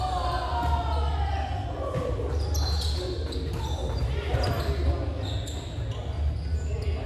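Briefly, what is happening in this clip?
Volleyball being served and struck in a rally in a large echoing gymnasium: scattered sharp ball hits, with players calling out and shouting across the hall, over a steady low hum.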